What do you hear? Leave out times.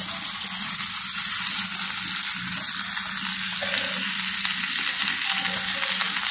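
Battered onion rings and cheese pieces deep-frying in hot oil: a steady sizzle thick with fine crackles.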